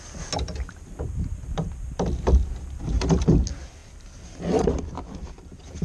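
Irregular knocks and clatters on a plastic fishing kayak's hull and fittings as the angler shifts and handles gear, over a low rumble of wind on the microphone. The loudest knocks come about three and a half and about five seconds in.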